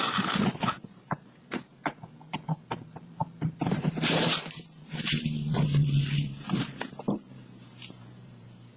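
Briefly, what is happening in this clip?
Handling noise while a device is plugged in to charge: scattered clicks, knocks and rustling.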